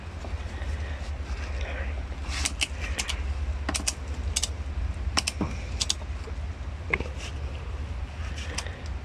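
Ratchet strap being worked tight: its ratchet gives sharp clicks, a quick cluster about two and a half seconds in, then single clicks or pairs every second or so.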